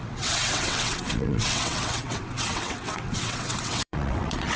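A finger pokes and presses foamy slime, making soft hissing, crackly squishes that come in several swells of a second or less, with a short break in the sound about four seconds in.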